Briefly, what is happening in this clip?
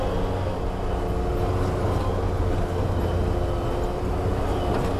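Side-by-side UTV engine running steadily, heard from on board while it drives a rough dirt trail. The engine's pitch shifts a little as it goes.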